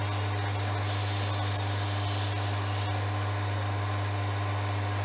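Axminster Craft wood lathe running at a steady speed, its motor giving a constant hum. A fine hiss of the spinning olivewood pen blank being sanded with 3000-grit paper stops suddenly about three seconds in.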